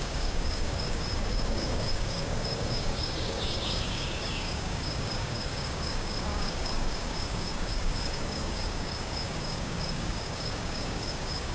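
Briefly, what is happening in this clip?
Crickets chirping in meadow grass: a rapid, even pulsing trill and a steady high buzz that both run on without a break, over a low, uneven rumble.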